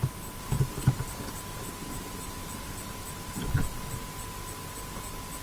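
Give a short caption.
Steady electrical hum, a single thin unchanging tone, with a few soft low knocks.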